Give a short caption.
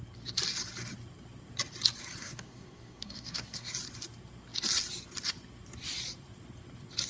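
Razor blade scraping dried glass enamel powder off sandblasted glass in short, irregular, faint strokes, with an occasional sharper click. The dried enamel is being scraped away along the etched tree lines to leave the colour only in the etching.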